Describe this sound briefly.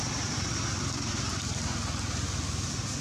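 Steady low rumble of outdoor background noise.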